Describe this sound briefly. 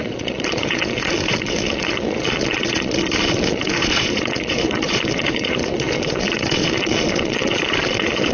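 Mountain bike ridden over a bumpy dirt forest trail, heard through a handlebar-mounted camera: a continuous rattle and rumble of tyres and frame, with sharp knocks from bumps several times.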